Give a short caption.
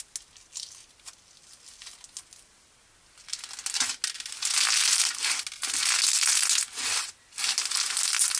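Clear slime packed with crunchy bits crackling and crunching as hands press and knead it, after a few faint sticky clicks.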